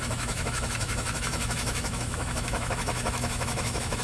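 Metal-rimmed scratcher coin scraping the latex coating off a lottery scratch-off ticket in a quiet, steady run of short strokes, over a faint low hum.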